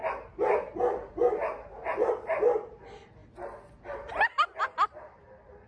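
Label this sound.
dog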